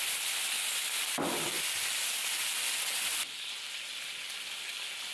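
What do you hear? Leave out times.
Cheese-and-butter-topped scallops in their shells sizzling on a hot griddle: a steady frying hiss.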